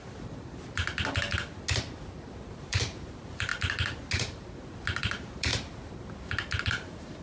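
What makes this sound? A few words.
keyboard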